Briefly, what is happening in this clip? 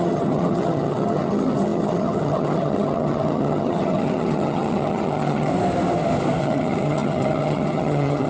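Keikyu electric train running past a level crossing, its wheels clattering over the rails, while the crossing's warning bells ring on with a steady tone.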